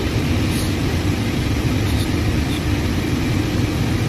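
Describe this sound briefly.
Steady low rumble and hiss of a powered-up airliner cockpit.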